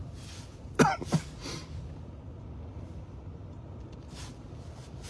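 Low steady rumble inside a vehicle's cab while driving, broken about a second in by two quick coughs, the first the louder.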